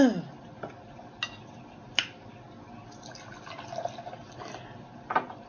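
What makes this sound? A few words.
throat clearing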